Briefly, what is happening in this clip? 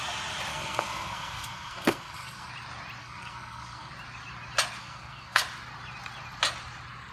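Grey plastic toolbox lid clapping shut with one sharp knock.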